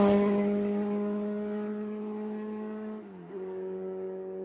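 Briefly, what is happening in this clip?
A high-revving vehicle engine passing by.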